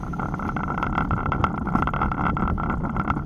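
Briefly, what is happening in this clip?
Wind and road noise on a bicycle-mounted camera's microphone while riding: a steady rush with many small clicks and rattles as the bike rolls over the concrete road.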